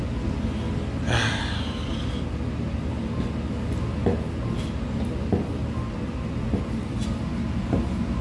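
Kitchen knife cutting and scoring a squid fin on a plastic cutting board: a brief scrape near the start, then scattered sharp taps of the blade on the board from about three and a half seconds in, over a steady low hum.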